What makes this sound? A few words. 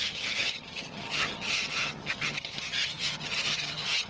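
handling noise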